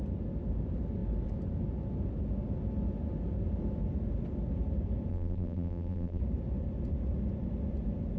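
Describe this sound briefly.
Cabin noise of an Airbus A320-family jet on its takeoff roll: a loud, steady rumble from the engines at takeoff thrust and the wheels running along the runway.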